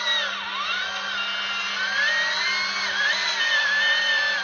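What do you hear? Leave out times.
Electric hydraulic pump of a radio-controlled model excavator whining, its pitch rising and falling over and over as the boom and bucket move under changing load.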